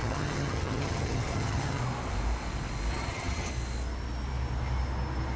leipzig lindenau, bahnhof lindenau, baustelle
baustelle am bahnhof lindenau, baugeräusche, straszenbahn, keine züge.
Leipzig, Deutschland, 5 September 2011, ~23:00